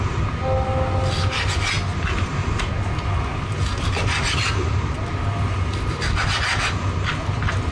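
Kitchen knife sawing through raw venison backstrap and scraping on the cutting board, in three short bursts of strokes, over a steady low hum.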